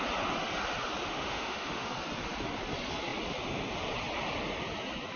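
Small waves breaking at the shoreline and foam washing up the sand: a steady surf wash that swells a little about half a second in. Wind buffets the microphone with a low rumble underneath.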